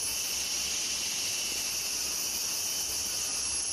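Chorus of tropical rainforest insects: a steady, high-pitched, unbroken drone.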